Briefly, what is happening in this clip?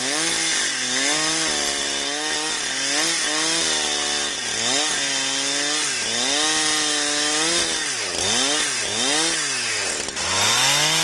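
Two-stroke chainsaw ripping lengthwise through a spruce log to mill a board, its engine pitch rising and falling again and again as the chain bogs under load and recovers.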